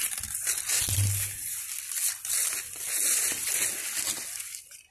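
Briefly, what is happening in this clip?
Dry, drought-killed corn leaves and husks crackling and tearing in irregular stretches as the plants are handled and pushed through.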